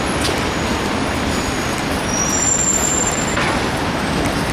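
Steady city street traffic noise, with a single sharp knock about three and a half seconds in.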